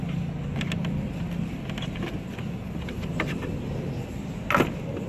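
Light clicks and one sharp knock of plastic parts being handled as a hand works the blower motor's wiring connector and housing loose from the A/C evaporator case. A steady low hum runs underneath.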